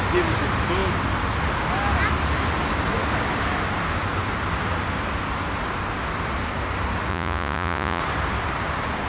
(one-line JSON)
{"title": "Sao Paulo, Liberdade, crossing the bridge from north to south", "latitude": "-23.56", "longitude": "-46.64", "altitude": "762", "timezone": "Europe/Berlin"}